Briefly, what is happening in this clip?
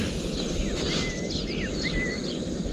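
Outdoor ambience: birds chirping briefly over a steady low rumble.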